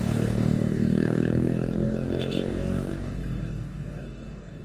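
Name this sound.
motorcycle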